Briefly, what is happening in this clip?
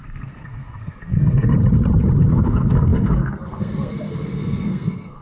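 Scuba diver breathing through a regulator underwater.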